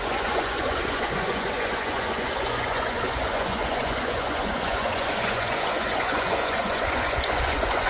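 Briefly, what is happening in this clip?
Water running in a stream.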